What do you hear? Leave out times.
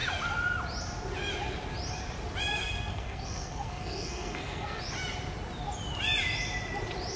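Birds calling repeatedly.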